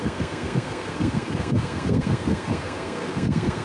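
Hands pinching and pressing wet clay while sculpting a horse's head onto a clay vase: soft, irregular dull thuds, several a second, over a steady background hiss.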